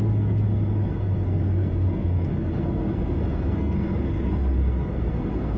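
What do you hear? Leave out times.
Cabin noise in a Boeing 737-800 slowing after landing: a steady loud rumble of engines and rolling wheels.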